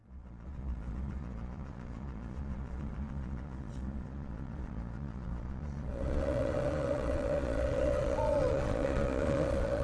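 Ford Ranger pickup driving on a dirt forest road: a steady low rumble of engine and tyres heard from inside the cab. About six seconds in, the sound turns louder, with a steady mid-pitched hum and a short falling whistle.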